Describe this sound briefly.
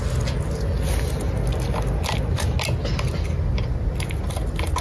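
Irregular metal clicks and light rattles of a saw chain and chainsaw bar being handled and fitted, with a screwdriver working the chain-tensioning screw. A low steady rumble lies underneath.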